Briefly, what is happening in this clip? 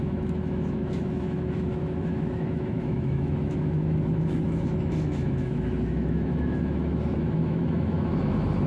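Bus engine and road noise heard inside the moving bus's cabin on a wet road.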